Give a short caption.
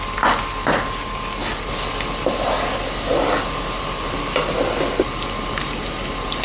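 Wooden spoon stirring thick, bubbling soybean-pulp stew in a pot, with scattered sharp clacks of spoon and bowl against the pot.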